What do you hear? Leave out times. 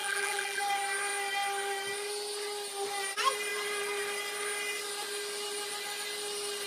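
DeWalt random orbital sander running steadily against a painted wooden stair riser, scrubbing off old carpet-runner glue residue; its motor whine holds one pitch.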